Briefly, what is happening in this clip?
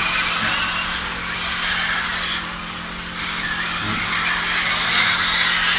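Radio-controlled model racing cars running on a paved track, their motors whining high and gliding up and down in pitch as they speed up and slow through the corners.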